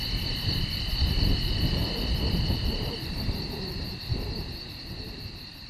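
A night chorus of crickets: steady high trilling with a fast pulse, over a low rumble. It fades out over the last couple of seconds.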